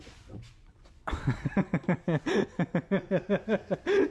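A person's voice: after a quiet first second, quick unbroken talk or laughter starts and runs on.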